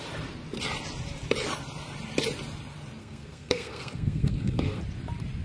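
Canned fish and Chinese kale sizzling as they are stir-fried in a large metal pan, with the spatula scraping and knocking against the pan about once a second.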